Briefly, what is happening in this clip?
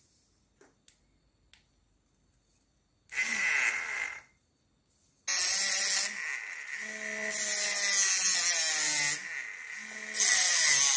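Small electric motor of a homemade rechargeable mini grinder spinning a thin cutting disc.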